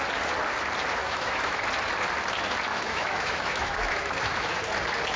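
Audience applauding: many people clapping steadily throughout.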